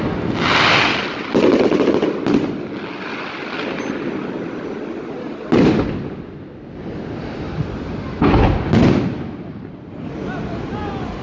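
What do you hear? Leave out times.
Fireworks display.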